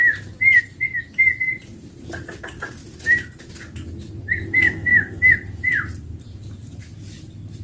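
Short whistled notes at one pitch, each dipping at its end, in two quick runs of about six notes. A few light clicks fall between the runs.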